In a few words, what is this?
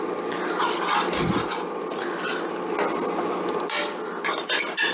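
utensil on pan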